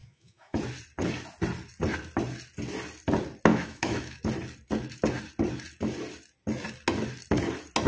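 Wooden spatula stirring and scraping whole spices (coriander seeds, fennel seeds, peppercorns) being dry-roasted in a nonstick pan, the seeds rattling across the pan at about three strokes a second, starting about half a second in.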